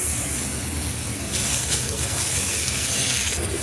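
Food sizzling on a hot teppanyaki iron griddle: a steady hiss over a low hum.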